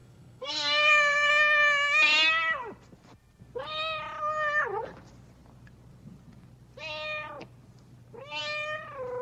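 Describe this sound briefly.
Domestic cat meowing in a recorded sequence looped as a ringtone: a single meow, a short one, two quick meows and a longer drawn-out meow.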